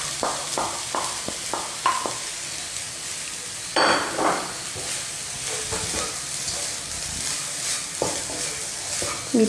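Fried rice sizzling in a hot pan while a wooden spatula taps and scrapes against it: a quick run of clicks at the start, one loud clatter about four seconds in, then a low steady sizzle with occasional light taps.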